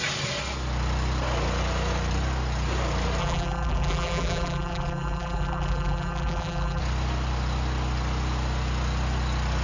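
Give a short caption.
Gas-engine pressure washer running steadily, its spray hissing against the truck.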